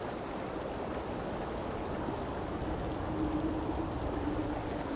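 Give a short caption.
Fast mountain creek rushing over rocks and through riffles.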